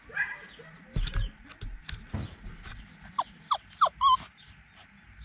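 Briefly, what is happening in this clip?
American Collie puppies whimpering and squeaking: several runs of short, high, falling whines.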